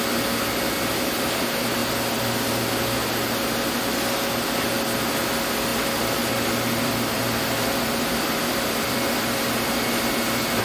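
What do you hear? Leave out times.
Steady rush of cleanroom ventilation and wet-bench exhaust air with a constant low hum.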